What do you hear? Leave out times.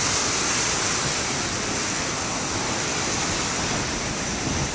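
Big ocean waves breaking on a rocky shore.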